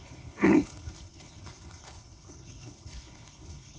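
One short, loud throaty sound from a person eating, about half a second in, grunt- or burp-like. Faint scattered clicks of chewing and handling follow.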